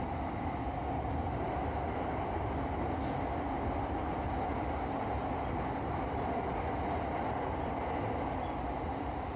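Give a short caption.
Electric commuter train running through a tunnel, a steady rumble of wheels on rail heard from the driver's cab, with a few faint sharp clicks.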